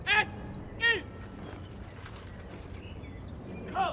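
Two short high-pitched voice calls, each falling in pitch, about a second apart, over a low background murmur with faint scattered clicks.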